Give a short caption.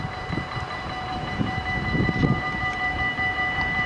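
Warning bells of a Dutch railway level crossing ringing as a steady, high, multi-toned signal: the crossing is closing for an approaching train. Gusts of wind rumble on the microphone underneath.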